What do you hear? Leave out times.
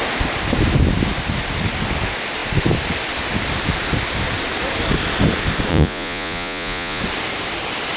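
Ocean surf breaking and churning against a rocky cliff base, a steady rushing wash of white water.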